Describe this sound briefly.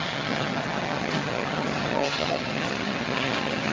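Semi tractor's diesel engine running steadily in a large hall.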